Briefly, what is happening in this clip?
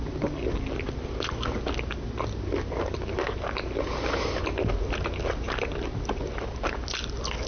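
Crunching and chewing of fried chicken.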